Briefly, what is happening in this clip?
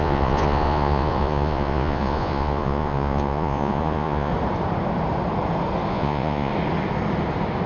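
Boeing 757-200's Pratt & Whitney PW2000-series turbofans at takeoff thrust: a loud, steady jet roar with a faint high whine on top.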